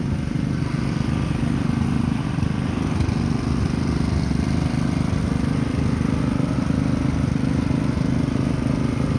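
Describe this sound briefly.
1998 Yamaha R6 race bike's inline-four engine idling steadily through an aftermarket PowerTech exhaust can.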